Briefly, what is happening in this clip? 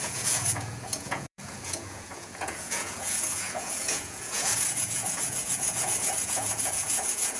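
Tea boiling in a stainless-steel saucepan, bubbling and crackling, with a metal spoon stirring and scraping against the pan.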